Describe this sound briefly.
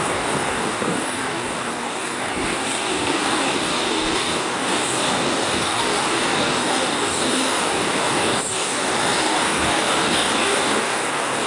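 Heavy bus engine running under load over steady tyre and road noise.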